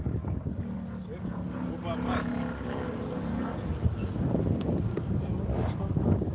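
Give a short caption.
Indistinct men's voices talking over a steady low rumble of wind on the phone's microphone, with scattered knocks from the phone being handled.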